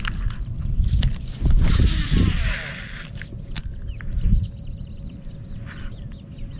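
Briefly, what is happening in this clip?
A cast with a baitcasting rod and reel.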